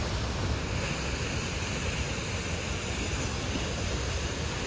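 Water released from a dam outlet, shooting out and pouring into the river below: a loud, steady rush.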